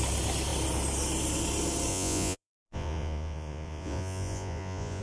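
Backhoe loader's diesel engine running steadily, a low hum with the machine working its digging arm. The sound breaks off for a moment a little under two and a half seconds in, then carries on slightly quieter.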